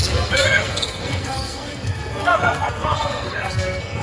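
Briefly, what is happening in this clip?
A basketball bounces on an indoor court floor in several sharp thuds as it is dribbled and played, while players call out on the court.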